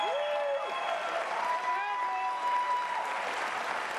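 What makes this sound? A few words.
crowd applause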